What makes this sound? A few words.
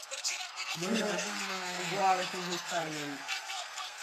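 crowd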